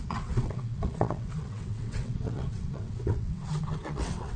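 Light scratching and rustling as kittens paw and scuffle at a cardboard box, in a scatter of short, irregular scrapes and taps.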